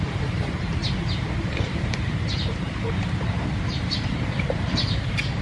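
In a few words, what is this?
rooster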